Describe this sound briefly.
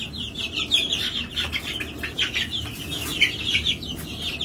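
A large flock of young New Hampshire chicks peeping continuously, many high, short calls overlapping into a steady chorus.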